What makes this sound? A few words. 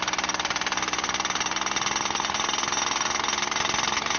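jackhammer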